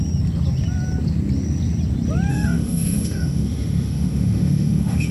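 Outdoor ambience: a low rumble of wind on the microphone under a steady high-pitched insect drone, with a short arched squeaky animal call about two seconds in and another quick squeak near the end.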